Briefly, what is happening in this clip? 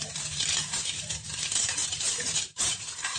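A metal spoon stirring granulated sugar into water in a stainless steel pan, scraping and clinking against the pan in quick, uneven strokes while the sugar dissolves.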